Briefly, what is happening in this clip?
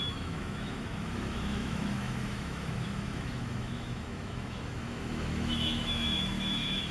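Steady road-traffic rumble, with short high-pitched vehicle horn toots several times over it.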